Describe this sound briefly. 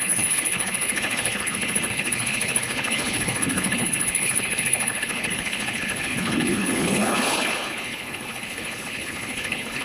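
Milling machine running with a fly cutter cutting wrench flats into a steel hydraulic shaft.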